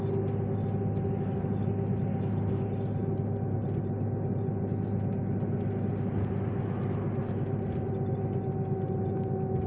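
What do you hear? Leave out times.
MAZ 103 city bus heard from inside the passenger cabin while under way: steady engine and drivetrain hum with a whine that slowly falls in pitch.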